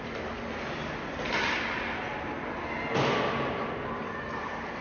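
Ice hockey game in a rink: a steady arena din with crowd chatter, broken by three sharp knocks of the play on the ice and boards, about a second in, the loudest a little over two and a half seconds in, and one right at the end.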